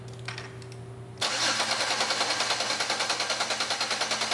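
Car's electric starter motor cranking the engine: it starts about one and a half seconds in with rapid, even pulses and cuts off sharply near the end.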